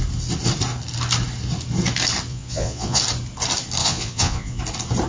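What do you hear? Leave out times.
Parchment paper rustling and crinkling under the hands as Sculpey clay is pressed flat beneath it, in a run of irregular short crackles, with a steady low hum underneath.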